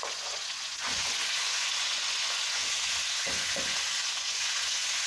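Thin slices of pork sizzling in hot oil in a nonstick wok; the sizzle grows louder about half a second in. A spatula stirring the meat adds a few short scrapes and knocks against the pan.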